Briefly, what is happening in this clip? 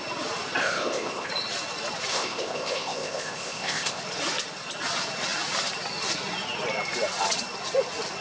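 Forest ambience: a steady, high-pitched insect drone with scattered clicks and rustles, mostly in the first two-thirds, and faint voice-like sounds underneath.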